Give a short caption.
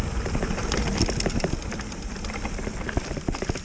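Oggi Cattura Pro mountain bike ridden fast down a bumpy dirt single track: wind buffeting the microphone, with tyres rolling over dirt and the bike's parts rattling in many short clicks and knocks.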